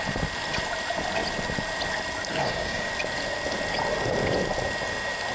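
Underwater water noise as a spearfishing diver swims up towards the surface: a rushing, bubbling wash against the gun-mounted camera, with scattered small clicks and a thin steady high tone.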